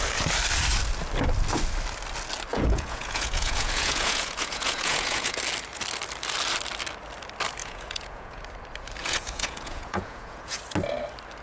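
Plastic zip-top bag crinkling and rustling as it is handled, along with sharp knocks of items set down on a plastic cutting board and cooler lid. The loudest knock comes about two and a half seconds in.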